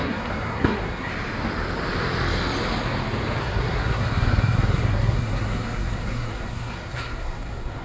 Ningbo Road, Shanghai - Walking through the market
Walking through the market, Various sounds on the street, Traffic Sound, Shopping street sounds, The crowd, Bicycle brake sound, Trumpet, Brakes sound, Footsteps, Bicycle Sound, Motor vehicle sound, Binaural recording, Zoom H6+ Soundman OKM II
Huangpu, Shanghai, China, 25 November 2013, 16:30